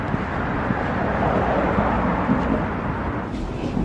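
Steady outdoor urban noise, like distant road traffic, with no distinct events.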